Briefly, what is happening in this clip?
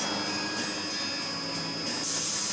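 Steady loud machine roar in a blacksmith's forge.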